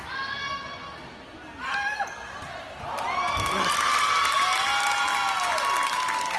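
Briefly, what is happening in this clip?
Girls' volleyball rally in a gymnasium: the ball struck with short thumps while players call out and spectators shout.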